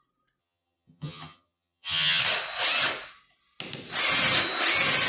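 Cordless drill/driver driving a 5 x 70 mm screw into melamine-faced particleboard. It runs in a few short trigger bursts, then in one longer run as the screw goes in, with the motor whine rising in pitch.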